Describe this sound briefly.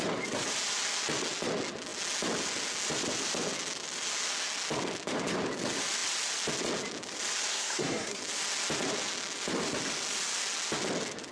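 Aerial fireworks display: a dense, unbroken barrage of bangs from bursting shells, with continuous crackling in between.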